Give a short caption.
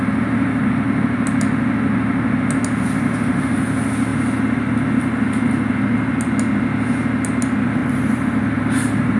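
Steady low machine hum with a few faint clicks now and then.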